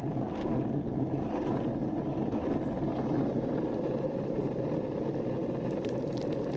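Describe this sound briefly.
Longboard wheels rolling steadily over asphalt: a continuous low rolling noise, broken by a few light clicks.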